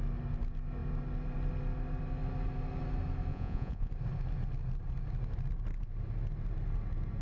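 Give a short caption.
Engine of a moving road vehicle, its pitch falling and rising again several times with speed and gear changes, under a heavy low wind rumble on the microphone. A few brief knocks stand out along the way.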